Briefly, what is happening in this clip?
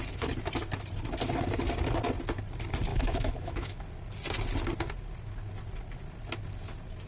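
Plastic cling film being pulled from its box and smoothed down over a tray, with irregular crinkling, rustling and small crackles.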